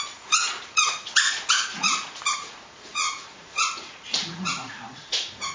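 Afghan hound playing with a toy, giving a run of short, high-pitched squeaks about two or three a second. The squeaks come further apart after about two seconds.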